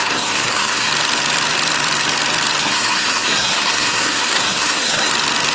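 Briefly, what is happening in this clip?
Steady, unchanging engine noise of a column of armoured vehicles driving past, heard through the hiss of an old film soundtrack.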